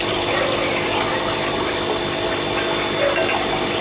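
Steady electrical hum of a background machine, with a few faint clicks, a small cluster of them a little past three seconds in.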